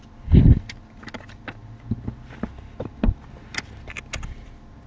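Hockey trading cards being handled and flipped through by hand: a scatter of light clicks and taps, with one louder, duller knock about half a second in.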